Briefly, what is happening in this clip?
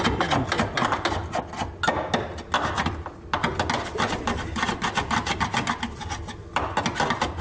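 A hand tool working metal on a car's underside.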